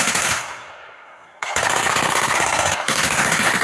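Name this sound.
machine gun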